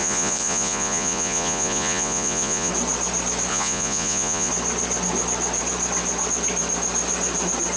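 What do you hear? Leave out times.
Live feeder crickets chirping: a steady, high-pitched, pulsing chirp.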